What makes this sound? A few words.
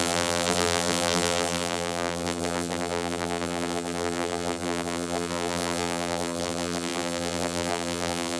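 water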